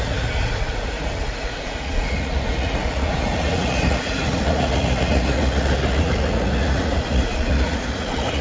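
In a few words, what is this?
freight train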